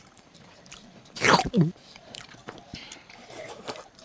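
Noodles being slurped and chewed, with two loud slurps about one and a half seconds in and soft chewing around them.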